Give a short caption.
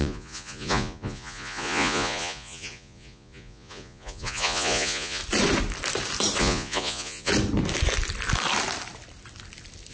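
Hands squeezing, stretching and kneading a large lump of foam-bead slime, the beads giving off dense, irregular crackling clicks. It comes in bouts broken by short pauses.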